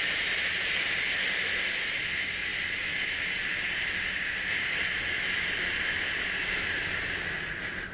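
A person breathing out a long, steady 'shhh' hiss: the qigong liver healing sound, sustained on one breath and fading out near the end.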